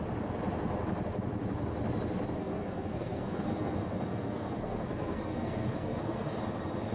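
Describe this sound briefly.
Military helicopters flying overhead: loud, steady rotor and engine noise with a rapid low pulsing.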